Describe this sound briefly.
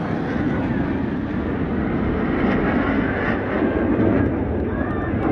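Blue Angels F/A-18 Hornet jets flying past low with a loud, steady jet roar.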